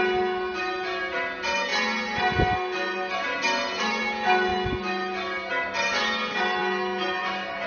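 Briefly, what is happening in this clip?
A ring of six church bells, tenor 13 cwt in F#, rung full circle, one bell after another in a steady, even rhythm, heard from outside the tower. The front three are John Rudhall bells of 1810 and the back three Mears and Stainbank bells of 1961.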